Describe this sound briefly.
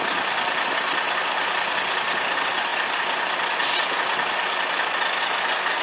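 Semi truck's Caterpillar C15 twin-turbo inline-six diesel running steadily.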